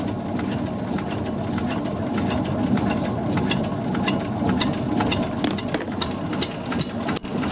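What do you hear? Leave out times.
A fishing boat's motor running with a steady, rapid knocking beat.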